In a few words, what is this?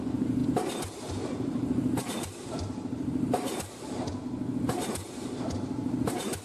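pile driver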